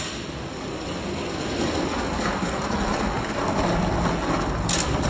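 Die-cast toy monster trucks rolling down an orange plastic Hot Wheels track: a steady rattling roll of small wheels on plastic that grows louder, with a sharp click just after the start and another near the end.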